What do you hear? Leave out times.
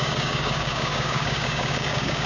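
Mercedes-AMG G63's twin-turbo V8 idling steadily through a Fi EXHAUST Ultra Edition valvetronic cat-back with side-exit tips.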